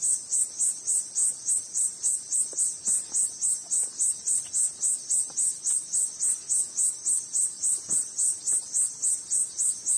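Insect chirping steadily and high-pitched, about four even chirps a second.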